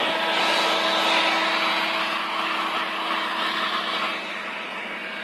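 Electric heat gun running steadily: an even rush of blown air over a steady motor hum.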